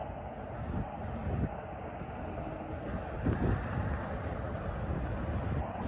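Steady traffic noise of heavy trucks and cars passing on a multi-lane highway: tyre roar and diesel engines, with a brief louder swell about three and a half seconds in.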